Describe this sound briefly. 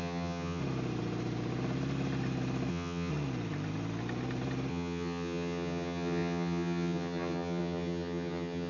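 Motorcycle engine running while riding.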